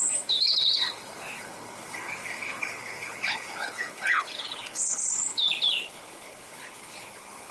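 Small birds chirping and calling. Short high notes and trills come at intervals, loudest about half a second in and again around five seconds in.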